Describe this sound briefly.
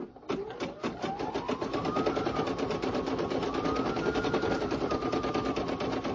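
Brother PE800 embroidery machine stitching out a design, a fast steady patter of stitches under a motor whine that rises and falls as the stitching speed changes.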